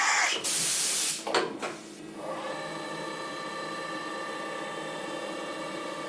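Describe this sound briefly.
CNC milling machine spindle running with a steady whine.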